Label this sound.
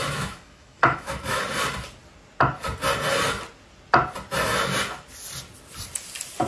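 hand chamfering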